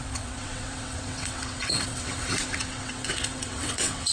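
Small sharp clicks and taps of a screwdriver working a metal spring clip and parts loose inside the plastic housing of a Polaroid wink-light flash unit, with the loudest click about two seconds in and two more close together near the end.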